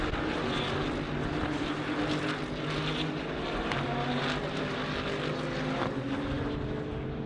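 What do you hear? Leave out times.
A pack of GT3 race cars running together through a corner, many engines overlapping with their notes rising and falling.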